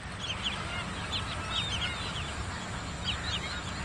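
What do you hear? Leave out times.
A mixed flock of flamingos and black-winged stilts calling all at once: a constant chatter of many short, high calls overlapping.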